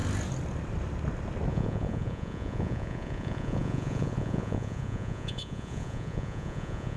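Steady low rumble of a moving vehicle's engine and road noise, with city traffic passing. A short run of high ticks comes about five seconds in.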